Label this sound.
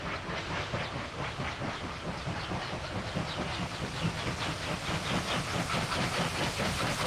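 steam locomotive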